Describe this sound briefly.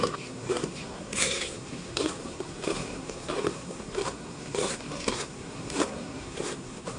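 A person chewing and crunching mouthfuls of Thai papaya salad with rice noodles, in many short, irregular crisp bites.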